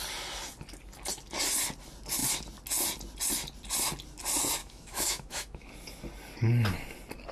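Spaghetti noodles slurped into the mouth in a run of short, hissy sucks, about one every half second, then chewing with a brief low hum about six seconds in.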